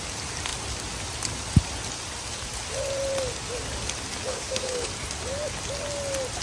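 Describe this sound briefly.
Steady rain falling on a river surface and the foliage along its banks.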